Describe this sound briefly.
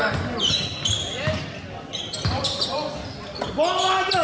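Basketball game in a large sports hall: a ball bouncing on the hall floor with many short knocks, amid players' and spectators' shouts.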